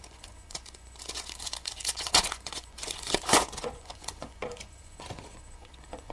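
Rustling and crinkling of Topps Finest trading cards being handled and flipped through, with crisp clicks as the stiff cards slide over one another. The rustling is busiest from about a second and a half to four seconds in, then thins to scattered clicks.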